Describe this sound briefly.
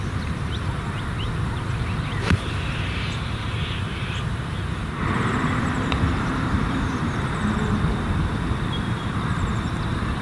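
A golf club striking a ball.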